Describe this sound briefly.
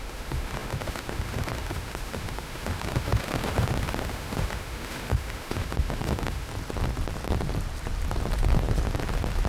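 Heavy rain falling, a steady hiss dotted with many sharp ticks of close drops striking.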